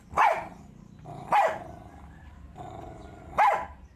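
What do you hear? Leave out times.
Dog barking, about ten sharp barks, several of them in quick pairs.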